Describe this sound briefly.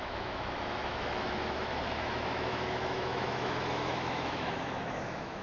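Scania 164L 480's V8 diesel with an open exhaust pipe, driving past and accelerating, its engine note rising in pitch several times. Other heavy-truck traffic runs beneath it.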